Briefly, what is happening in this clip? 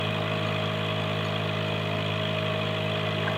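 Aquarium air pump humming steadily, with air bubbles rising from the air stone and bursting at the surface.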